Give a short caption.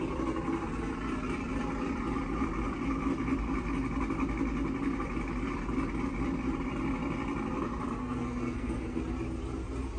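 Cammed GMC Sierra's V8 idling steadily while it warms up after a cold start.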